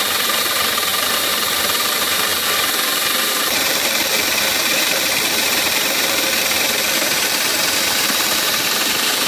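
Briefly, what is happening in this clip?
CNC spindle running steadily with a high-pitched whine while a small end mill cuts clear plastic.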